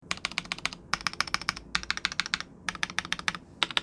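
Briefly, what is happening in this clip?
Typing on a custom Idobao ID80 Crystal mechanical keyboard with Divinikey Oni linear switches, a polycarbonate plate, PE foam and Drop DCX ABS keycaps: a dense stream of keystroke clacks. It starts just after a brief silence.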